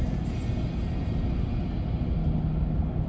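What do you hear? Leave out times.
Car cabin noise while driving: steady road and tyre rumble with a low engine hum.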